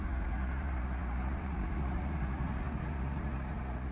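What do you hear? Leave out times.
MF 385 tractor's diesel engine running under load as it pulls a rotavator through deep mud.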